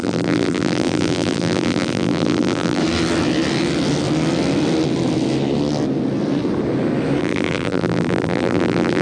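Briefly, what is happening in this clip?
Loud engines of several racing underbone motorcycles running hard together, their overlapping notes rising and falling as they brake, shift and accelerate through the corners.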